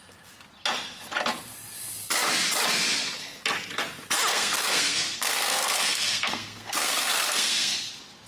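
Pneumatic impact wrench hammering in several bursts of one to two seconds, with short stuttering rattles near the end, running the 19 mm lower control arm bolts of a Mazda 3 snug before final torquing.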